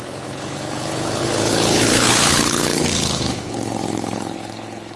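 A car driving past, its engine and tyre noise growing louder to a peak about two seconds in, then dropping in pitch and fading as it goes away.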